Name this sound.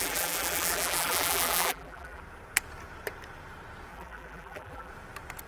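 shower nozzle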